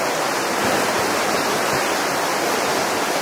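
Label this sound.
flowing water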